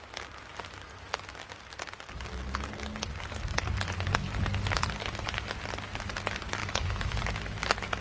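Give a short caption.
Steady rain falling, with many close raindrop ticks.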